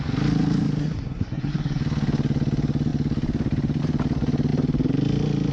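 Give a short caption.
Motorcycle engine running while being ridden slowly, its pitch rising and falling again and again as the throttle is opened and closed, with short dips between pulls.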